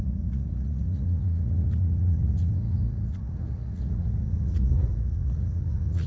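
Ferry's machinery running, a steady low drone, with a few short high clicks.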